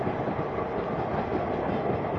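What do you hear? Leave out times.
ICF passenger coaches rolling past on the track.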